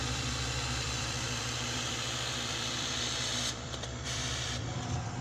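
CO2 laser cutter running over a brass rifle cartridge: a steady machine hum, with a broad hiss from the air-assist nozzle that switches on a moment in, breaks off briefly about three seconds in, and stops about a second before the end. The cartridge does not go off, so there is no bang: the shiny brass reflects the beam.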